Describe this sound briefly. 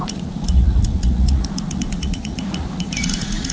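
Fishing reel being wound in, a fast, faint, even ticking.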